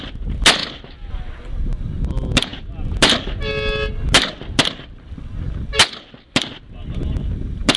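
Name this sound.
gunfire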